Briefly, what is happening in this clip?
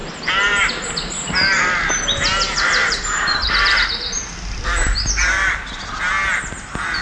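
Woodland birds calling, many short repeated calls.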